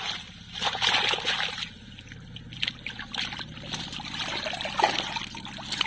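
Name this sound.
water splashing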